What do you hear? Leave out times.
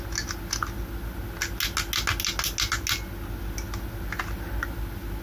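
Quick runs of light, sharp clicks in four short bursts.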